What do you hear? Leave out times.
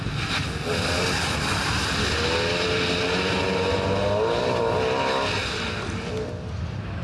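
Fiat Seicento rally car's small four-cylinder engine pulling hard as it passes close.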